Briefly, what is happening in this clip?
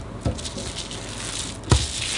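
Plastic food wrapping being handled.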